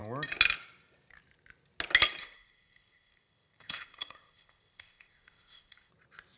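Clam shells and a metal knife clicking and scraping against a ceramic plate as the shells are worked apart. One loud clack comes about two seconds in, then scattered lighter clicks.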